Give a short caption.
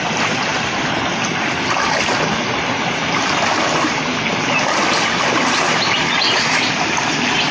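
Water splashing and trickling, with irregular louder splashes.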